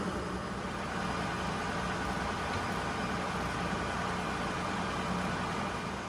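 Steady drone of running machinery in a ship's engine room, with a faint low hum held throughout.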